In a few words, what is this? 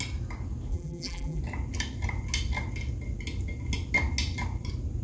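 spoon in jar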